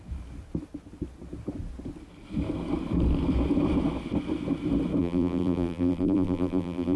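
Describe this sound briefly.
Sea water sloshing and slapping against an inflatable paddle board, picked up by a camera mounted low on the board.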